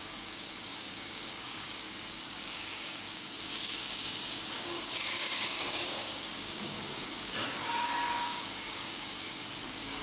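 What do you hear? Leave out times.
Steady hiss from a Tongtai TMV-510A vertical machining center running with a dial test indicator in its spindle.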